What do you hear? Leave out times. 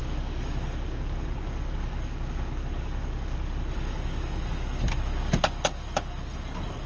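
Semi truck's diesel engine idling steadily, heard from inside the cab.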